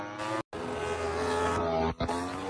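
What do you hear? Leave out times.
MotoGP racing motorcycles' four-cylinder engines running at high revs as bikes ride past on the straight.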